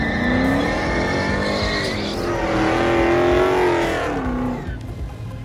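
Car engine revving hard with tires squealing as the car spins donuts; the engine note climbs, holds, then drops away about four and a half seconds in.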